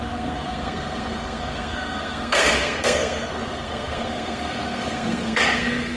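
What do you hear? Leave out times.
Four sharp metallic clanks, each ringing on briefly, over a steady workshop hum.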